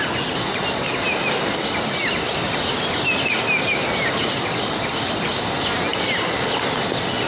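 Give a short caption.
Tropical forest ambience.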